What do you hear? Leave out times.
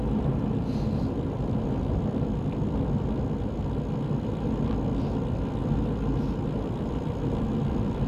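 Steady wind rumble on the microphone and tyre noise from a bicycle rolling along a tarmac road.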